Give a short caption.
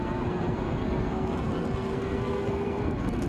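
Car engine and tyre noise heard from inside the cabin while driving, steady throughout.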